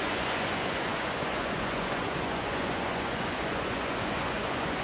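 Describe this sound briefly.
River water rushing and splashing over granite shoals and small cascades.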